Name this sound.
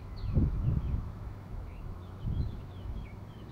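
bird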